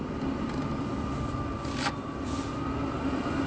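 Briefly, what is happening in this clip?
Scania R truck's diesel engine idling, heard inside the cab, with sharp clicks of the dashboard climate-control knobs and buttons being turned and pressed.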